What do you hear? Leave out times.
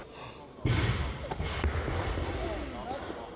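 Weightlifting training-hall ambience: voices talking in a large echoing hall, broken by repeated sharp thuds and clanks of Eleiko bumper-plate barbells being dropped and set down on lifting platforms.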